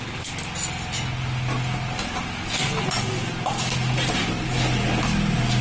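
Semolina being mixed by hand in a stainless steel bowl: scattered light clinks of bangles and rings against the metal bowl. Under it, a low steady hum grows louder toward the end.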